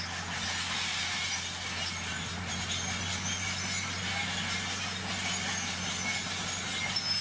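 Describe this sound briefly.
Komatsu D41PX crawler bulldozer working.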